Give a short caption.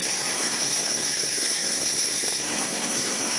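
Electric angle grinder with a cutting disc cutting through the steel inlet pipe of a motorcycle silencer: a steady high whine over a grinding noise that drops out briefly several times as the disc comes off the metal.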